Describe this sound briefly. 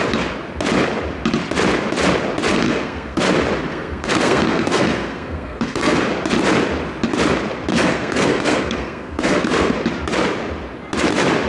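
Fireworks display.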